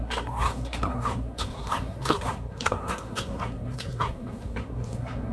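A person chewing crunchy snack food, with a run of faint, irregular crunches.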